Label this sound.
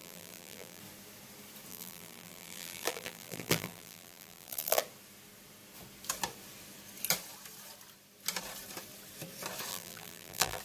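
pot stirring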